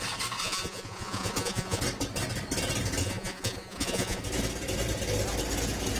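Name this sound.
truck engine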